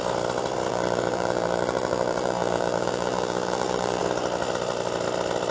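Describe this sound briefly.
Chainsaw running at high revs while ripping lengthwise through a copper beech log in a chainsaw milling attachment.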